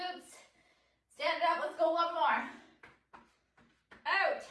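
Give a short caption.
A woman's voice speaking in short bursts of words, with brief gaps between phrases.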